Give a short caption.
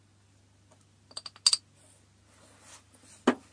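Airbrush spraying paint in short bursts of air hiss.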